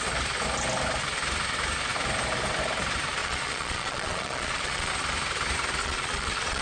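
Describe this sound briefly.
Foton light dump truck's diesel engine running hard under load.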